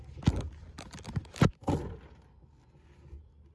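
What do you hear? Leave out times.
Scattered knocks and thuds of furniture being handled and carried.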